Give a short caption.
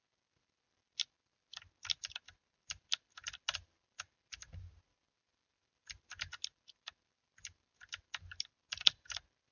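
Redragon mechanical gaming keyboard being typed on.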